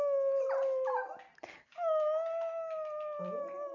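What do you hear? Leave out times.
Small house dog howling in a series of long drawn-out calls, about five in a row, with lower whining between them.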